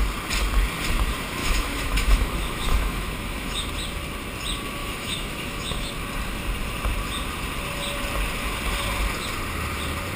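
Mountain bike rolling fast downhill over cobblestones: clattering knocks and jolts over the rough stones in the first few seconds, then a steadier rolling rush with light regular ticks.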